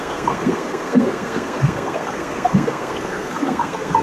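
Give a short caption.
Mountain stream running over rocks in small cascades: a steady, fairly soft rush of water full of little gurgles and splashes.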